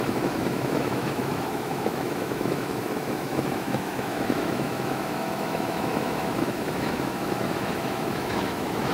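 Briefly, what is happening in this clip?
Can-Am Ryker three-wheeled motorcycle running steadily at cruising speed, its engine hum mixed with road and wind noise.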